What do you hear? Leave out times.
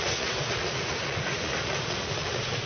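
Freight cars of a CSX train rolling past close by: a steady rumble of steel wheels on rail, with clicking as the wheels pass over rail joints.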